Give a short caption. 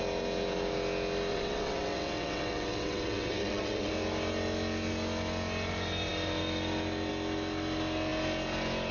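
Steady machinery hum, with indistinct voices in the background.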